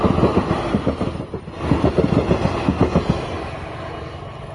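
Kamla Ganga Fast Passenger train running through the halt, its wheels clattering rhythmically over the rail joints. The clatter fades away near the end as the train moves off.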